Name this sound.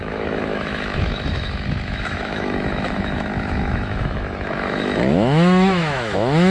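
chainsaw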